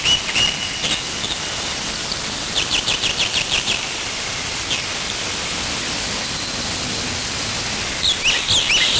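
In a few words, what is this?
bird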